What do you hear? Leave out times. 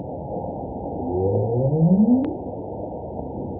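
Underwater recording of whale calls.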